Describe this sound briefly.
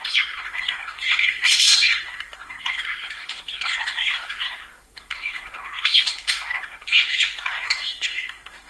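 Budgerigar chattering.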